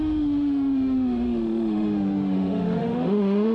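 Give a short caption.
Micro sprint cars' motorcycle engines racing around the track: the engine pitch climbs on each straight and drops as the drivers lift for the turns, over and over.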